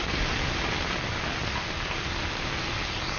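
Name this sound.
frying food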